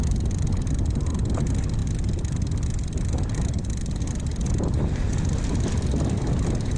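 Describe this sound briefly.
Steady wind rumble buffeting the microphone on a small fishing boat, while a fishing reel is cranked to bring a hooked fish up to the surface.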